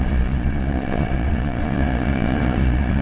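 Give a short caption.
Intercity train running at speed: the steady rumble of wheels on rails, heard from inside the passenger coach.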